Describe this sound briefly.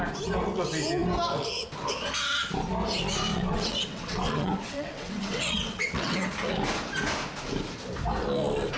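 Piglet squealing loudly and repeatedly while being caught and held by hand.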